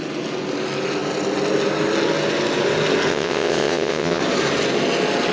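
A pack of Pro Late Model race cars' V8 engines running at speed around the short-track oval, heard together as a steady, layered drone, with the engine pitch rising a little midway.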